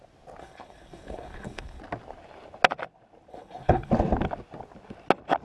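Gear being handled and loaded into a car: scattered sharp clicks, then a loud run of thumps and rubbing about three and a half seconds in, and a few more clicks as a plastic cooler is pushed into place.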